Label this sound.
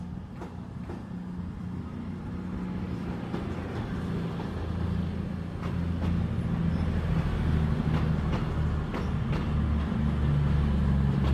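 diesel train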